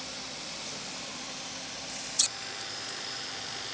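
Steady low background hum with a faint steady tone, and one short sharp click about two and a half seconds in.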